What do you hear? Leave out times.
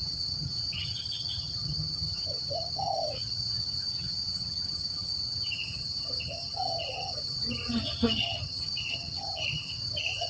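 Steady high-pitched insect drone.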